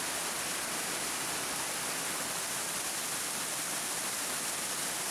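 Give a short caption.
Small waterfall rushing over boulders into a pool, heard close up: a steady, loud rush of white water.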